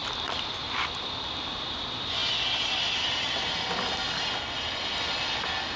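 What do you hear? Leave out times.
Small twig fire burning in a Rocket King stick stove.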